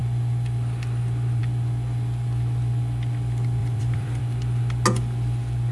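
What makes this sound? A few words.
phone parts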